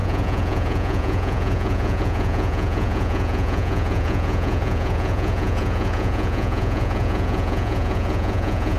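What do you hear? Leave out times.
Old farm tractor's diesel engine running steadily close by, with a low, even throb.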